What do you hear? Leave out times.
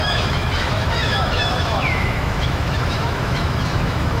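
A few short, high animal calls falling in pitch, over a steady low rumble of outdoor background noise.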